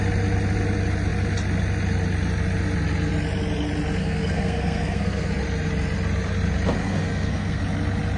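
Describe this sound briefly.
Bulldozer's diesel engine running steadily.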